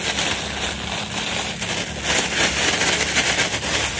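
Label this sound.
plastic bag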